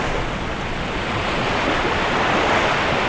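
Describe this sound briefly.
Small waves breaking gently and washing up a sandy beach, the surf rising and falling in soft rushes.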